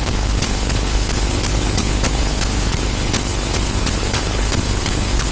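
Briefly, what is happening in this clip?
Sewer inspection camera rig's steady electrical hum and hiss.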